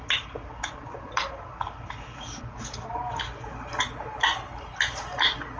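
Close-miked wet mouth clicks and lip smacks into a handheld microphone held against the lips, about ten irregular sharp clicks, the loudest near the end.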